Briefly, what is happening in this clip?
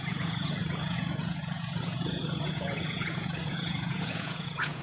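Steady low drone under a thin high-pitched buzz.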